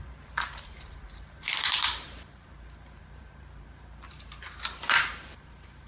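Short bursts of handling noise, quick clicks and rustles, as hands smooth and reposition a wet crochet sweater on a towel; they come about half a second in, around two seconds in, and the loudest near five seconds.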